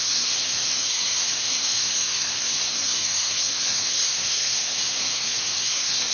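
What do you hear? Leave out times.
Steady, high-pitched chorus of insects in dense vegetation, an unbroken hiss holding a constant level.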